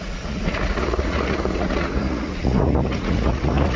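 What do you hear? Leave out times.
Wind buffeting the microphone over a steady rumble and clatter from a mountain bike riding a downhill trail, easing a little a few times.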